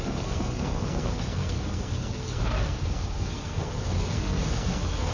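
Heavy rain falling steadily, with a low rumble of thunder underneath and a brief louder swell about two and a half seconds in.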